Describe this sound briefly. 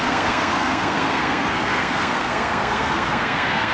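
Steady road traffic noise from a busy multi-lane city road, swelling several times as vehicles pass.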